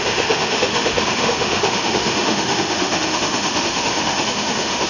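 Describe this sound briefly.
ČSD class 477.0 steam locomotive 477.043 passing with its train, with steam hissing over the rolling noise.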